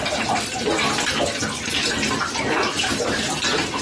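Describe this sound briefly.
Shower water splashing and dripping in a tub, faint, with many small irregular splashes.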